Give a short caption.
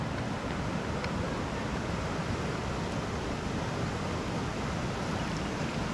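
River water rushing steadily over a shallow rocky rapid, an even roar.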